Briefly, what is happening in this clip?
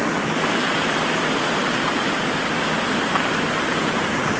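River water rushing steadily over its bed.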